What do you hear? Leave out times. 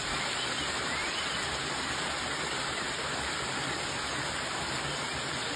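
Small rocky stream rushing over stones: a steady, even hiss of running water, with a few faint bird chirps.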